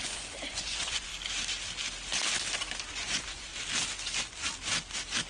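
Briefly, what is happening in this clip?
A metal blade scraping and hacking into soil around a bamboo shoot's base, with dry bamboo leaves rustling: a run of irregular short scrapes.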